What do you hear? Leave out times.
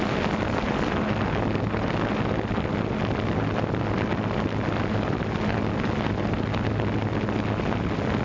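DJI Phantom 1 quadcopter's four electric motors and propellers buzzing steadily in flight, heard up close from on board, with a low hum that shifts slightly in pitch now and then.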